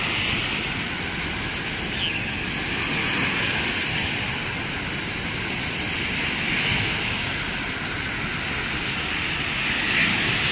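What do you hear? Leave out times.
Small waves breaking and washing up a sandy beach.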